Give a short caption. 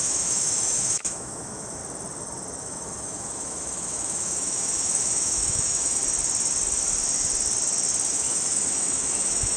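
Steady high-pitched drone of a forest insect chorus.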